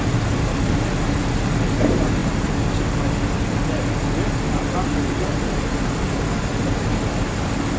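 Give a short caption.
Parked cars idling with a steady low hum.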